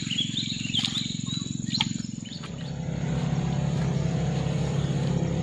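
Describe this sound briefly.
Outdoor ambience.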